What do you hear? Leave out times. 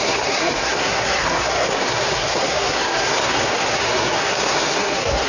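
Steady rushing and gurgling of a small stream flowing.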